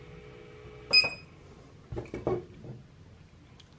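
Mini drone's small motors running at idle with a steady whine, cutting off about a second in with a sharp, ringing clink. A few soft, short sounds follow.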